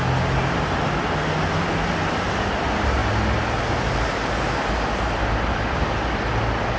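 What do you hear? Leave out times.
Steady road traffic from a busy multi-lane road, cars and vans passing, with a low engine hum that comes and goes.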